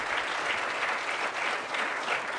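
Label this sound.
applause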